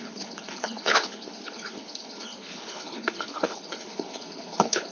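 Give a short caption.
Close-up eating sounds of two people: wet chewing and slurping and scattered clicks of spoons against bowls.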